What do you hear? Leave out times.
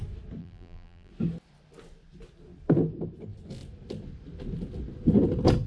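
A fiberglass transom section knocking and scraping against the boat's hull as it is pushed and worked into place.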